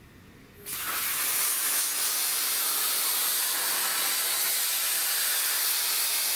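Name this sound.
plasma cutter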